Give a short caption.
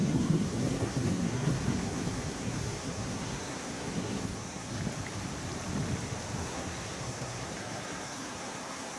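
Fast-flowing river rushing over rapids, the water running high: a steady, deep rushing noise that swells and eases.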